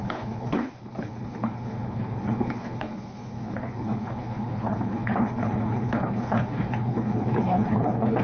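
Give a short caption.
Steady electric hum of the simulated spacesuit backpack's air fans, with scattered clicks and knocks as the plastic air hoses and helmet fittings are handled and attached.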